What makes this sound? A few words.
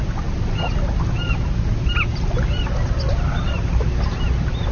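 bird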